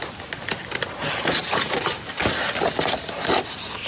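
Pages of a large picture book being turned by hand: soft paper rustles and light clicks, the loudest about three seconds in.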